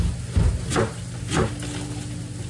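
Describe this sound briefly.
Kitchen knife chopping cabbage on a wooden cutting board.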